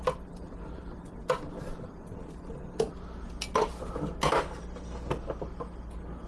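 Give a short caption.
Metal tongs and a glass baking dish clinking against each other and against the rim of the pressure cooker's metal pot as shredded pork is scraped from the dish into the pot. It comes as about eight scattered sharp clicks and taps.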